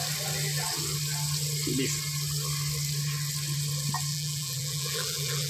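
Tomato-onion masala sizzling and simmering in a clay handi, a steady hiss, with a wooden spoon stirring and sliced green chillies going in. A steady low hum runs under it and stops near the end.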